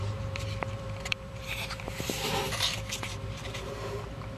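Juvenile bearded dragon scratching and rustling in a plastic bowl of powder-dusted reptiworms, with a few light clicks, over a steady low hum. The rustling comes in a stretch from about one and a half seconds in to about four seconds.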